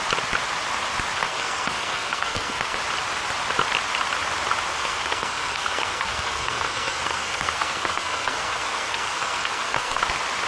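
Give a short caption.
Steady rain, with many separate drops ticking sharply on a hard surface close to the microphone.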